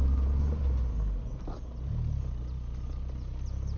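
Volkswagen hatchback's engine running as the car drives off up a dirt road, the sound fading as it moves away. The engine note dips and rises briefly about two seconds in.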